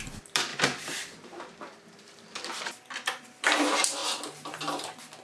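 Workshop handling noises: a scattered series of short knocks, clatters and rustles as a track saw is moved and its power cord and dust-extraction hose are handled at the bench.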